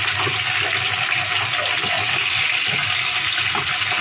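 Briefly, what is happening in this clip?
Battered chicken wings deep-frying in hot oil in a small saucepan, a steady sizzle throughout. A few light knocks come as a wooden spatula stirs them against the pot.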